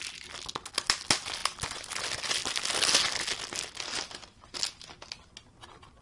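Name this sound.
plastic wrap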